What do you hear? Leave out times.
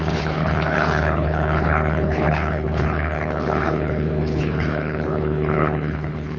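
A steady mechanical drone with several constant pitched tones, like an engine running without change, with a few light ticks over it.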